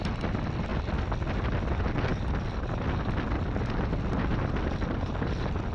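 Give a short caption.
Steady wind noise on a handlebar-mounted camera's microphone as a track bicycle rides at speed, heaviest as a low rumble.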